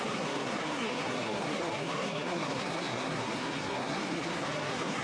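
Fire trucks' engines running steadily, an even mechanical noise with a faint high steady tone over it.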